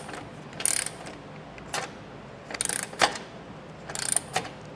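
Milwaukee Fuel cordless ratchet clicking in short bursts about once a second while a bolt is snugged down.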